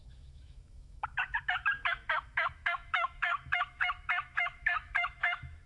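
Turkey call run as a long series of hen yelps: about sixteen evenly spaced notes, about four a second, each breaking from a high note down to a low one, starting about a second in. It is loud and close, a hunter's call to draw or stir a wary tom.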